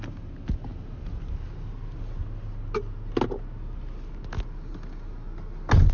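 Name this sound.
car door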